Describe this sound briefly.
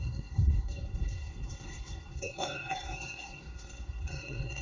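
Many cowbells on grazing livestock clanking and ringing irregularly, several pitches overlapping, over a low rumble of wind on the microphone.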